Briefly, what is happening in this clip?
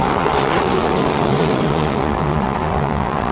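Steady hum and rumble of running machinery, with a low, even drone under a broad noise that does not change.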